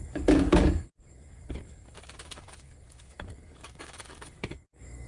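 Crusty bread rolls handled and set down in a frying pan: a short crunchy rustle about half a second in, then faint scattered clicks as they warm in the pan.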